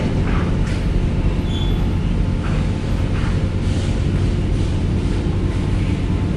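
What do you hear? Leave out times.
Steady low drone of a docked ferry's running machinery.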